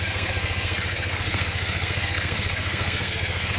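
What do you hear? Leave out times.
Large band sawmill running steadily: a constant low machine hum from its drive, with a steady higher hiss from the band blade.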